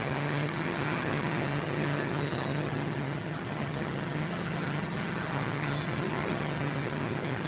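Steady din of road traffic with indistinct voices mixed in.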